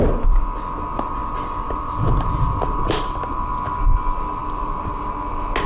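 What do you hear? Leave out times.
A cardboard box being handled and opened on a desk: scattered sharp taps and knocks with a few dull thuds and cardboard scraping, over a steady high-pitched whine.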